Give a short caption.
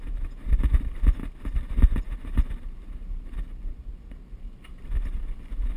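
Mountain bike rattling and jolting over a rocky dirt trail.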